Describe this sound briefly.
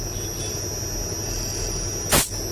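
Inverter air-conditioner compressor running empty without load, driven by a Daikin outdoor inverter board: a steady hum with a steady high whine.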